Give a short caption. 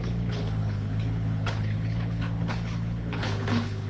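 Small tracked excavator's diesel engine running, its note shifting a few times, under irregular sharp metal clanks and knocks of steel bars and tools working rail and ballast stone.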